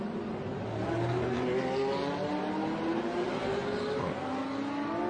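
Several sports car engines accelerating together, their overlapping notes rising steadily in pitch as the cars pull away.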